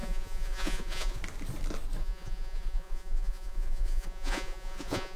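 Scattered light clicks and taps of engine parts being handled on a workbench during a jet-ski crankshaft seal change, with two sharper clicks about four seconds in.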